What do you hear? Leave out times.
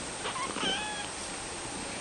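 Young kittens mewing: two short, high, thin calls.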